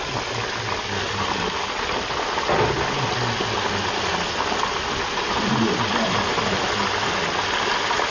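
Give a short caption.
Chicken pieces deep-frying in hot oil in a Presto electric skillet.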